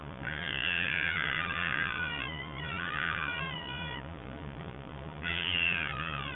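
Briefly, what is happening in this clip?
Young white storks giving mewing begging calls.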